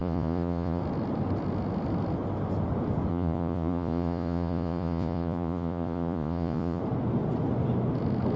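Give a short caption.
Steady low outdoor rumble of engines.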